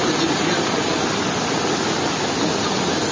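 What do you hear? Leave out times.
Flooded river rushing over rocks in white-water rapids: a loud, steady rush of water that does not change.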